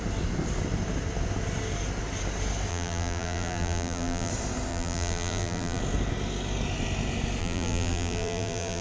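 JCB tracked excavator's diesel engine running steadily under load as the machine swings its boom and bucket, a constant drone with no break.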